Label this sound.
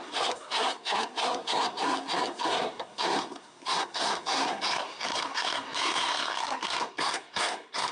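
cordless drill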